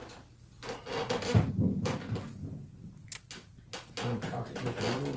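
A run of irregular knocks, clunks and rustles from objects being handled and moved, the loudest a thump about one and a half seconds in. Low voices start talking about two-thirds of the way through.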